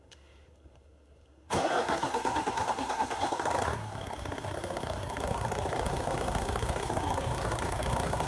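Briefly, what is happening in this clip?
Doosan DV11 inline-six turbodiesel on a test stand started from cold.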